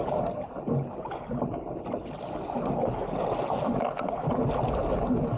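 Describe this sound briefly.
Seawater rushing and splashing along a sit-on-top fishing kayak's hull as it is paddled downwind through choppy waves, with irregular sharper splashes from the paddle blades and the wave crests.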